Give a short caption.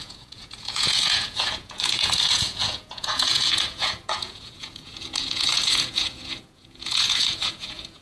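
Iceberg slime squeezed and stretched by hand.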